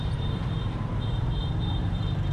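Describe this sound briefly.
Heavy roadside traffic: a steady low rumble of container trucks' diesel engines idling in a queue.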